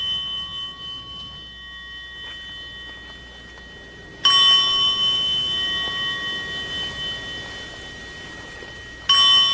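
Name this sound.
bell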